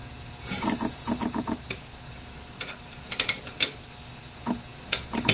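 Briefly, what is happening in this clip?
Small metal parts clicking and tapping as a spring and valve are pushed by hand into a transmission valve body, in scattered little clusters.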